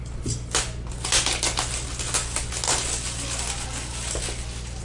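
Plastic shrink-wrap crinkling as it is torn off a cardboard box of trading cards, with the box being handled and its lid lifted. A run of sharp crackles and clicks comes in the first three seconds, then softer rustling.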